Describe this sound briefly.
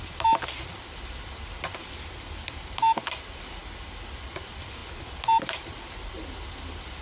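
Nokia 2300 keypad beeping and clicking as its keys are pressed to scroll through menu items.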